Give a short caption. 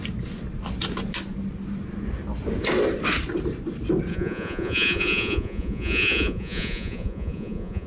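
Hand tools working on metal: a hex key on the set screws of a lawn tractor's two-speed pulley.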